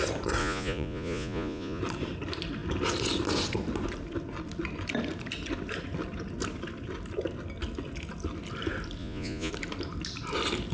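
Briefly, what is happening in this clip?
Close-up eating sounds from several people: wet slurping and chewing of spicy braised monkfish with bean sprouts, with chopsticks and spoons clicking against ceramic bowls.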